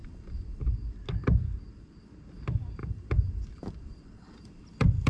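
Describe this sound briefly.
PVC pipe guide post being pushed and knocked down into its mount on a boat trailer: a series of hollow knocks and thuds.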